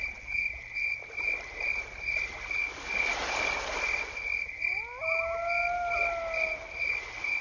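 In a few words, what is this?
cricket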